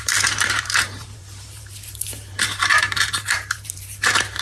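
Small plastic LEGO pieces being picked from plastic storage drawers and dropped into a clear plastic bag: light clicks and bag crinkles in short clusters, with a quiet second or so in the middle.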